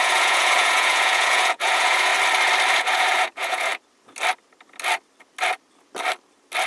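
A faint scratchy rubbing noise, steady at first, that breaks up about three and a half seconds in into short strokes coming roughly every half-second.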